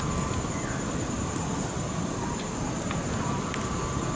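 Steady, high-pitched drone of an insect chorus from the scrub, with a few brief sharp clicks, the loudest about three and a half seconds in.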